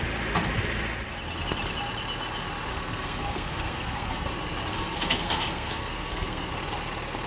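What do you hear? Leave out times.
Mahindra tractor's diesel engine running as it tows a trolley, with scattered sharp knocks over the steady low hum.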